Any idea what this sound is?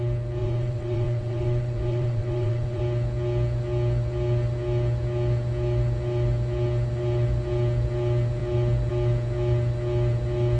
Soundscapes > Indoors
My Room Ambience
My loud room at home, recorded using my iPhone 13. There's the hum of my fan, as well as other general humming. I think I was stoned when I recorded this because I felt like my room was really loud, and wanted to see if it still sounded loud when I was not high. It does.
ambience, fan, general-noise, room-tone